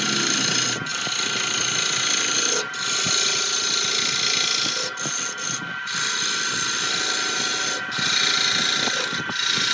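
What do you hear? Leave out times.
Turning tool cutting into a large wooden blank spinning on a wood lathe: a continuous scraping hiss as shavings peel off, swelling and easing with a few brief breaks as the cut changes, over a steady whine.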